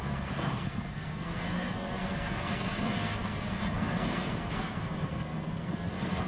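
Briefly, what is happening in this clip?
Snowmobile engine idling.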